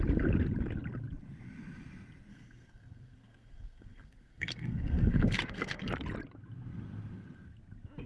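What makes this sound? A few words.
underwater water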